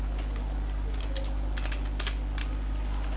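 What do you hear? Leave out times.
Computer keyboard keys clicking as a word is typed.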